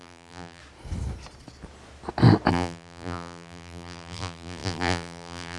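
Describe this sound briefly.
Footsteps and camera-handling rustles and knocks as someone walks across a small workshop, over a faint steady low hum.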